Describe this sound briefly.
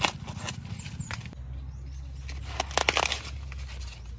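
Corn leaves and husks rustling and crackling, with several sharp snaps.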